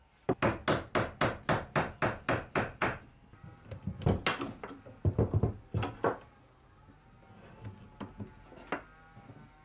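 Wooden frame joints being knocked together: a quick even run of sharp knocks, about four a second for some three seconds, then irregular knocks and clatter of wood and metal clamps as the glued frame is clamped up, with a few faint clicks near the end.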